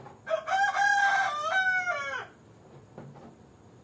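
A rooster crowing once, one call of about two seconds starting about half a second in and falling in pitch at the end.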